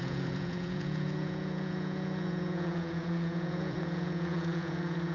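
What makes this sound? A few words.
drone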